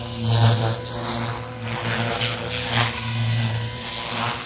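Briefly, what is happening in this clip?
JR Forza 450 radio-controlled helicopter in flight: a steady, pitched hum from its rotor and motor that swells and fades in loudness over and over.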